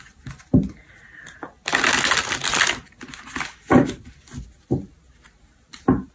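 A tarot deck being riffle-shuffled by hand: a rapid flutter of cards about one and a half seconds in, lasting about a second, with a few soft thumps as the deck is tapped and squared.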